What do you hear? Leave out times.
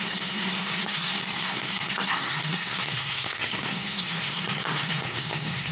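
Mung bean sprouts frying in hot oil in a pan, a steady sizzle as a spatula stirs and turns them, with a few sharp clicks of the spatula striking the pan.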